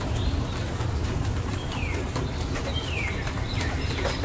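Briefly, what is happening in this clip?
Birds calling: repeated short chirps that slide downward, over a steady low background with scattered sharp ticks.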